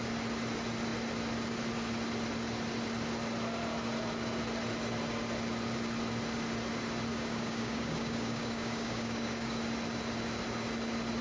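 Studer S33 CNC universal cylindrical grinder running an internal grinding cycle: a steady hum with an even hiss.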